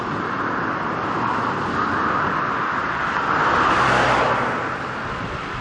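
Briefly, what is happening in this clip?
Outdoor street ambience of steady road traffic.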